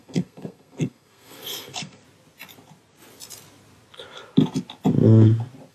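Small precision screwdriver turning tiny screws inside an opened iPhone: scattered light clicks and scrapes of metal tool on screw and frame. About five seconds in there is a brief low hum, like a voice.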